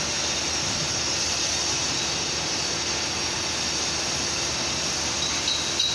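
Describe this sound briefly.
Steady machinery rumble and hum of a steel-structure construction site.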